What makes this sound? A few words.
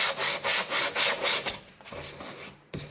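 sandpaper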